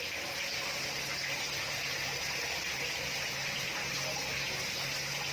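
Steady trickling of running water, with a faint low hum beneath it.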